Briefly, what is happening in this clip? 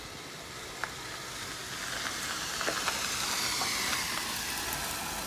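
Steady outdoor noise.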